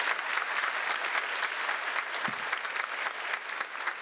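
Audience applause: dense, steady clapping from a full hall, easing slightly toward the end.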